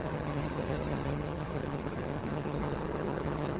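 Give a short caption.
Moskva-2024 metro train heard from inside the car while it runs through the tunnel.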